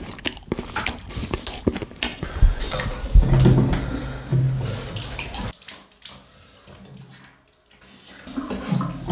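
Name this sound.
water tap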